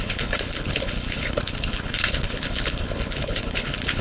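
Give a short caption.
Underwater ambience picked up by a submerged camera: a dense, steady crackle of tiny clicks on a rocky seabed.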